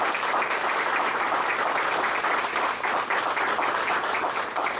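Audience applauding: a steady round of hand clapping.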